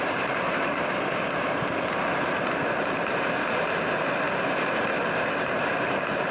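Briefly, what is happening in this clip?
Multi-cylinder model Stirling engine running steadily, its pistons and linkages making a fast, even mechanical rattle.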